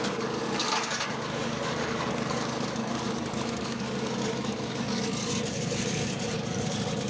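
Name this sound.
grass chopper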